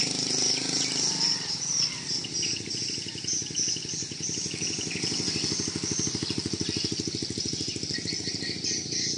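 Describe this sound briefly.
Swiftlet calls from a swiftlet house's lure speakers: high chirping twitters that repeat steadily.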